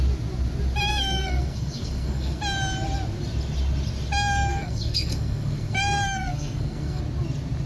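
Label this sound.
cat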